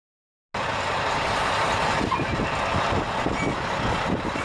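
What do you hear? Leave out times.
Mack E7 12.0-litre inline-six diesel of a 1996 Mack CH613 semi truck idling steadily.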